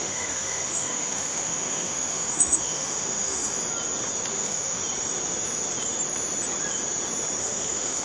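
Borneo rainforest cicadas calling in a dense, steady, high-pitched chorus, with a couple of brief ticks about two and a half seconds in.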